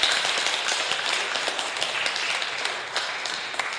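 A small congregation clapping by hand, the applause thinning out near the end.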